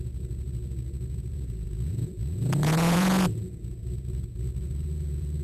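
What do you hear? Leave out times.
Engine of a 1978 Dodge Challenger race car, heard from inside the cabin, running low and steady.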